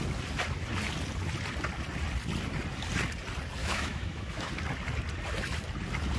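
Strong wind buffeting the microphone with a gusting low rumble, over small sea waves washing and splashing at the shoreline.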